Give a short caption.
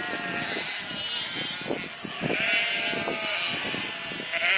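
Sheep bleating again and again, a string of separate calls, some with a wavering, quavering pitch.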